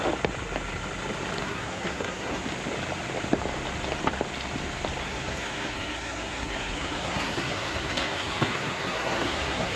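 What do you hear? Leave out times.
Vehicle driving along a rough off-road trail.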